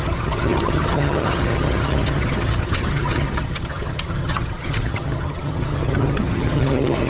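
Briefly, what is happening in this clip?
Wind buffeting the microphone over the steady wash of sea waves, with scattered sharp clicks.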